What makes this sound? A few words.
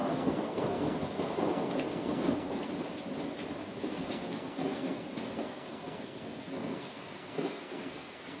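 thunderstorm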